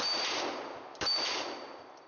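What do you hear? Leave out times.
.45 ACP pistol shots knocking down steel plates.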